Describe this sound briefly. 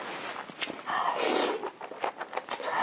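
Close-up eating sounds of rice noodles.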